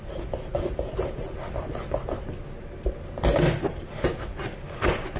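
A chef's knife cutting lengthwise through a bitter gourd on a wooden cutting board: soft scraping and crunching of the blade through the ridged skin, then three sharp knocks of the knife on the board in the last two seconds, the last the loudest.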